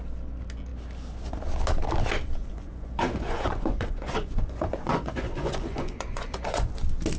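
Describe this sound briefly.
Plastic shrink wrap crinkling and tearing as it is peeled off a sealed trading card box, in irregular crackles with brief lulls.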